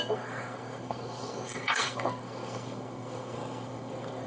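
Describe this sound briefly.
Metal utensils clinking against ceramic dishes as salad is served onto a plate.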